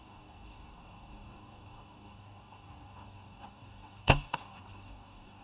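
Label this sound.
bow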